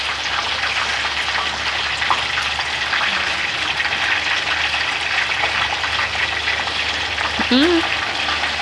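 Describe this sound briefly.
Oil sizzling steadily in a frying pan.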